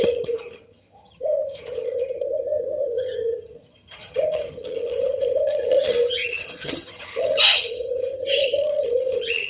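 Indian ringneck parakeets with short high calls and a loud flurry of wing-flapping a little past halfway, over a low drawn-out call that repeats about every three seconds.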